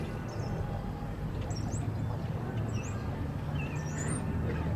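Small birds chirping: a few short, high chirps a second or so apart, over a faint steady outdoor background.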